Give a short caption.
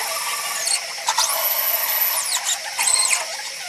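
CNC milling machine's stepper-driven axes jogging to set the drill bit down into an already-drilled hole and re-register the hole pattern.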